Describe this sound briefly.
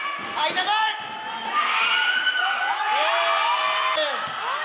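A basketball dribbled on the court during a fast break, under spectators shouting and cheering throughout.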